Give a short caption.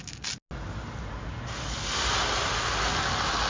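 Scissors snipping through a yellow foam sponge, a quick run of short crisp cuts.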